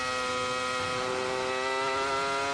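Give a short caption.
Mercedes V10 Formula 1 engine in a 2004 McLaren, heard onboard at racing speed. The revs climb through quick upshifts, each marked by a sudden drop in pitch, and fall steeply on braking with downshifts into corners, several times over.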